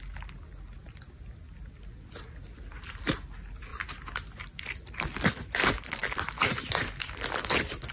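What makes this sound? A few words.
slime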